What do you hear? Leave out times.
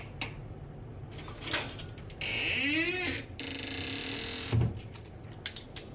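Kitchen clatter: bowls, dishes and utensils clinking and knocking on a stainless-steel counter in many short, sharp taps.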